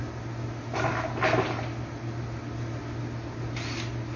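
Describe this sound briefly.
A steady low machine hum.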